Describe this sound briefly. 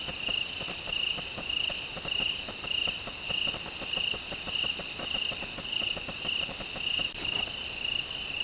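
Night chorus of crickets.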